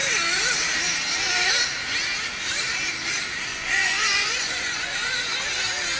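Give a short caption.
Several 1/8-scale nitro buggy engines buzzing around the track, their high pitch rising and falling as the cars throttle through corners and down straights.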